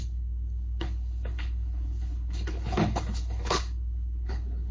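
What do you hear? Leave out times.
Electric precision screwdriver running in two short spells, its small motor spinning up and winding down, as it drives the screws back into a Samsung Galaxy Note 9's midframe. Several sharp clicks and taps follow, over a steady low hum.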